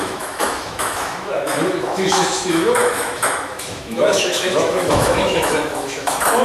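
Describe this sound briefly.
Table tennis rallies: the celluloid ball clicking in quick succession off the rubber-faced paddles and the table top.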